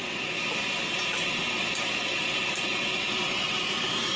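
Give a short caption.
Steady hiss with a few faint clicks, slowly growing louder.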